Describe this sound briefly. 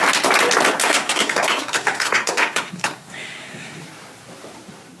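Small audience applauding.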